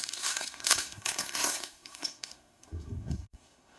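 Plastic wrapper of a baseball card pack being torn open and crinkled, in quick irregular crackles for the first two and a half seconds, then a low thump about three seconds in.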